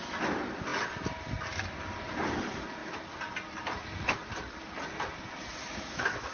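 Irregular metal clanks and knocks as aluminium ladder rails and steel hinge plates are set into and lifted out of a folding-ladder hinge inserting machine's jig, over a steady machine hum.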